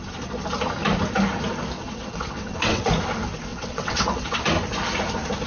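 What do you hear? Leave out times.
A utensil stirring thick curry in a pot.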